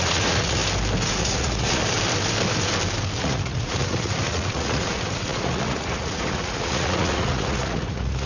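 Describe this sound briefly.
Heavy rain drumming on a car's windshield and roof, heard from inside the moving car.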